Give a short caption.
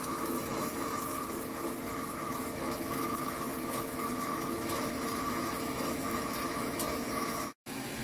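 Heavy CNC lathe turning alloy cast steel: steady machining noise with a held hum.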